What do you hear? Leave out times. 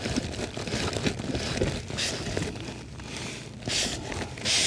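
Irregular rustling, scraping and crinkling with scattered knocks: someone working in a cramped spray-foam-insulated attic, handling conduit.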